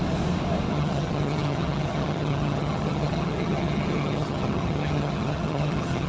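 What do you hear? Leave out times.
Vehicle engine and road noise heard from inside a slowly moving vehicle: a steady low rumble that rises and falls a little with no sharp events.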